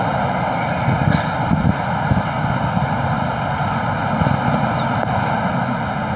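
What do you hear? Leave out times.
A golf ball struck with a wedge or short iron off the fairway.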